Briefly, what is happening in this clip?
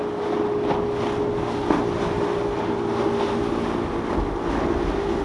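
Boat engines running with a steady droning hum over wind rumble on the microphone.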